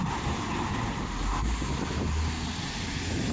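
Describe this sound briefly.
Irish Rail 22000 Class InterCity diesel railcar train running past, a steady rush of engine and wheel noise.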